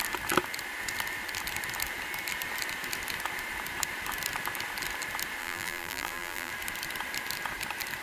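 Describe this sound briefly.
Wind rushing and crackling over an action camera's microphone in a tandem paraglider flight, steady and loud throughout. A faint wavering whistle runs under it for about the first two-thirds.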